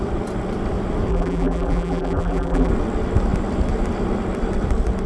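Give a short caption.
Wind rushing over the microphone and the tyre and drive hum of a fat-tire e-bike riding on pavement: a steady low rumble that rises and falls with the gusts.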